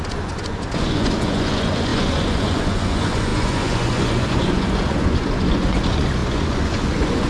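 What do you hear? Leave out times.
City street traffic noise.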